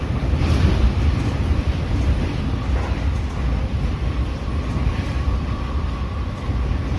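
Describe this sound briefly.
Seibu 30000 series electric train running at speed, heard from inside the driver's cab: a steady low rumble of wheels on rail with a faint steady whine and a few sharp clicks.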